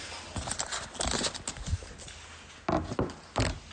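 A run of thumps and knocks, soft at first, then three sharp, loud knocks in the last second and a half.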